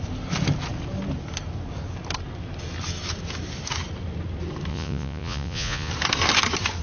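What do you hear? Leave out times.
Loaded coal hopper cars of a freight train rolling past, heard from inside a car.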